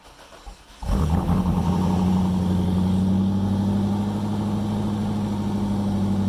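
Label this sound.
car engine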